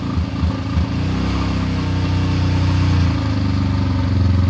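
A 2000 Honda XR650R's single-cylinder four-stroke engine running just after being kick-started. It fires a little unevenly for about the first second, then settles into a steady idle.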